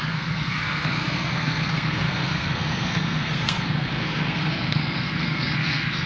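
Steady outdoor forest ambience: an even drone of insects with a constant low hum beneath it, unchanging throughout, and no monkey calls.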